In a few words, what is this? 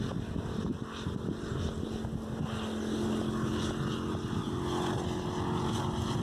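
wind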